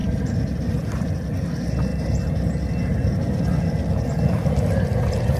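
Outdoor propane burner under a pot of frying oil: a steady low rumble with faint scattered crackling.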